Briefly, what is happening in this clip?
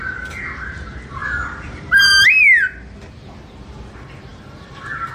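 Caged black-throated laughingthrush (Garrulax chinensis) singing.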